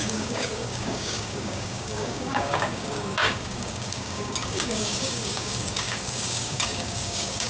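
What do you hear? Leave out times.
Food frying and sizzling in a hot pan, with utensils clicking and scraping against it as it is stirred.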